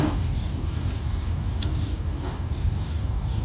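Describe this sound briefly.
Small birds chirping over and over in short, quick, downward-sliding notes, over a steady low outdoor rumble, with a few sharp clicks.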